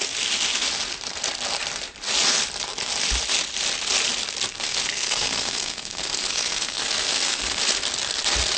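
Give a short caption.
Plastic bags and wrapping being handled and unwrapped, crinkling continuously with sharp crackles and a few louder snaps.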